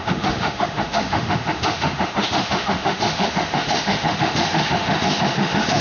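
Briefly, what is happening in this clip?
Steam locomotive working a train past, its exhaust beats coming in a steady rhythm that grows louder and quicker as it nears, with the wheels clicking over the rails.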